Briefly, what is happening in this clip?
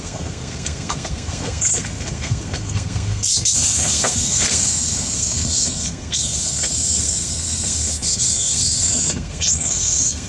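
Young long-tailed macaques squealing in high-pitched bursts, several times, the squeals rising and falling in pitch, over a steady low rumble.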